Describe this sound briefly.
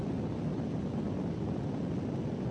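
Strong storm wind rushing in a loud, steady low roar.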